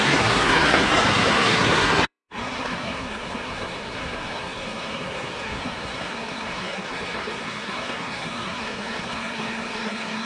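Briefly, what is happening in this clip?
A small forest brook splashing over stones in a little cascade, a steady rush of water.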